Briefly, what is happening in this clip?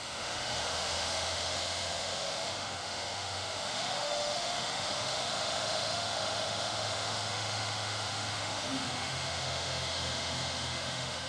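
Tractor diesel engines running steadily under heavy load, a continuous low rumble, while pulling a loaded sugarcane trolley.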